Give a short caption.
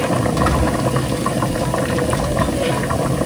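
Chickpeas bubbling at a steady boil in an open pressure-cooker pot, together with a tadka of garlic-ginger paste and spices sizzling in oil in a small pan.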